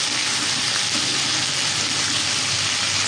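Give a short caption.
Potato and cauliflower pieces sizzling steadily in hot oil in a steel kadhai while a metal spatula stirs them.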